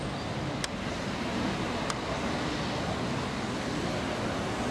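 Steady outdoor background noise of a busy town square, a wash of traffic and people, with two faint clicks about one and two seconds in.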